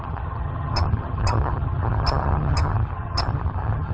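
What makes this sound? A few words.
woodpecker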